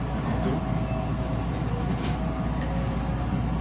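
A JR West 223 series electric train running at speed: a steady rumble of wheels on rail with faint steady motor tones, heard from inside the train.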